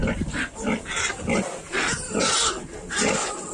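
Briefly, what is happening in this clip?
Yorkshire sow and her three-week-old piglets grunting and squealing while the piglets suckle, a dense run of short, irregular calls.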